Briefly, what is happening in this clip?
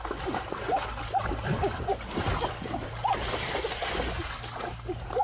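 Hands splashing and churning water in a shallow, rocky stream: a busy run of splashes and short bubbly plops.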